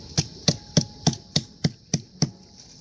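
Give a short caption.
Rắn trun (pipe snake) being minced with a knife on a board.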